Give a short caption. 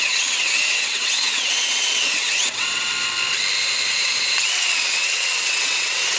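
A DeWalt cordless drill bores through thin brass.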